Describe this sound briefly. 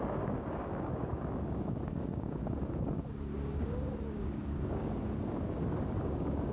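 Motorboat engine running steadily at speed, a low hum under heavy wind buffeting on the microphone and the rush of water past the hull.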